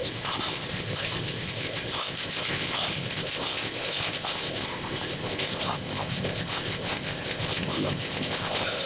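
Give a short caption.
Wet, sticky crackling and squelching from bare hands rubbing a chilli, flour and turmeric masala coating onto a whole pomfret in a steel bowl.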